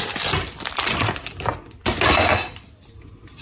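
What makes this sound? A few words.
plastic packaging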